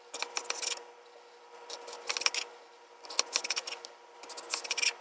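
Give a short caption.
Kitchen knife slicing through a raw potato on a wooden cutting board: about seven crisp cutting strokes in separate bursts, with one sharper knock late on.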